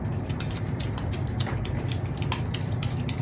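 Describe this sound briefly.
Scottish Fold and Scottish Straight kittens and adult cats eating from a shared plate, slurping: a steady stream of quick wet smacking and lapping clicks.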